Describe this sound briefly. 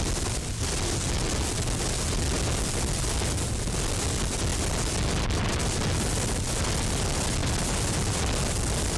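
Loud, steady wind rush and buffeting on the microphone of an action camera mounted at the front of a moving Isuzu pickup truck, with deep rumble from the truck's travel at road speed.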